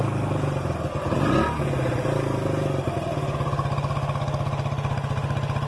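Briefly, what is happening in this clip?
1975 Honda XL100's single-cylinder four-stroke engine, running after its top-end rebuild.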